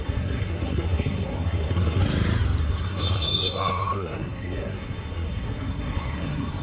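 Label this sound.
auto-rickshaw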